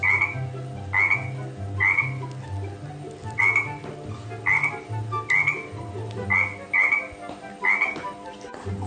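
Frog croaking: about nine short, loud croaks at uneven gaps of roughly a second, over a steady low background.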